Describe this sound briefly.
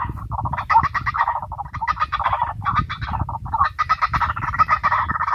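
Recorded white-breasted waterhen (ruak-ruak) calls played through a small horn loudspeaker as a trapping lure: a fast, unbroken run of repeated call notes, with a low rumble underneath.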